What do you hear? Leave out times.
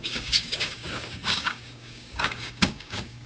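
Gloved hand scraping dry grass and leaves out of a radiator's fins: faint, irregular rustling and scratching with scattered crackles and ticks.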